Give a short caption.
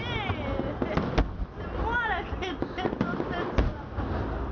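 Fireworks display: a dense barrage of shell bursts, many sharp bangs in quick succession over continuous crackling.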